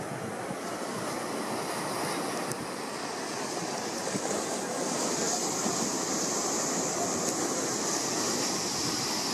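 Surf breaking and washing up on a sandy beach, a steady rush that turns hissier from about halfway.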